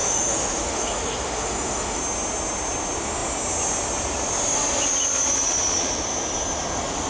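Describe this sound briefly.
Esky King 2 model helicopter flying, its electric motor and rotors giving a steady high whine.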